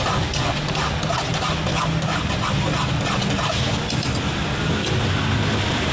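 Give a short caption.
Steady low traffic rumble.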